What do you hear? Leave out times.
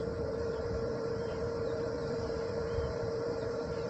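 A steady hum holding one pitch throughout.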